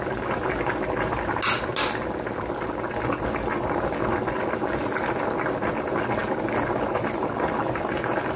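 Pot of chicken tinola soup boiling with a steady bubbling while a stainless ladle skims fat off the surface. Two sharp clicks of the ladle against the pot come close together about two seconds in.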